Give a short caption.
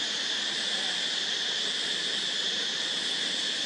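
Steady chorus of forest insects: a constant high-pitched drone, with a higher layer that swells and fades in a slow, even rhythm.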